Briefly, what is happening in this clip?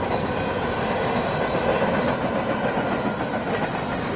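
Union Pacific freight cars rolling past at speed: a steady rumble of steel wheels on rail with a rapid, continuous clatter over the rail joints, rising and falling gently as the autoracks, covered hoppers and tank cars go by.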